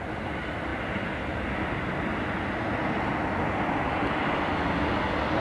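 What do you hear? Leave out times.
Jet engine noise of an Airbus A300 freighter on its landing rollout: a steady roar that grows louder throughout.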